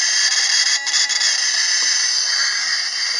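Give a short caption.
Spark plug arcing continuously, fired by a MOSFET-driven 12-volt ignition coil: a steady high hiss with a thin whine over it.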